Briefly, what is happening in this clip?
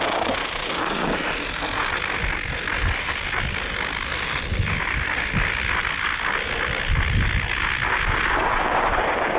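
Bicycle riding over snow: a steady crackling hiss of tyres on the snowy surface.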